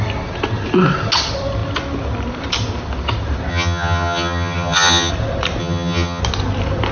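Close-up mukbang eating sounds: a person chewing fried, breaded food, with scattered small wet clicks and smacks of the mouth. One sharper, louder click comes about four and a half seconds in, and a short low hum comes near a second in.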